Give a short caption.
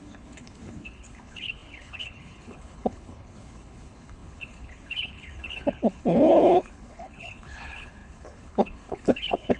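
Sanhuang hen clucking in a nest box: runs of short, low clucks.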